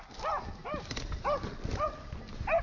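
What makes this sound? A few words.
dog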